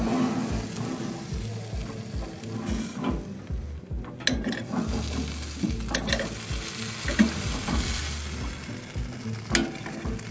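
Sauce-glazed pork ribs sizzling on the hot smoker grate, a steady hiss broken by a few sharp clicks.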